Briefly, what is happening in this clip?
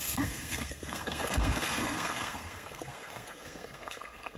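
A dog plunging into a river.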